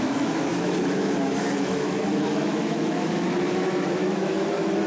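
Engines of several BriSCA F2 stock cars racing together: a loud, steady din of overlapping engine notes, their pitches shifting slightly as the cars go round.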